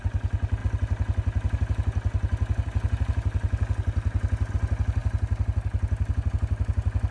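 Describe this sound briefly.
Quad bike (ATV) engine running steadily as it is ridden, with a fast even low pulsing.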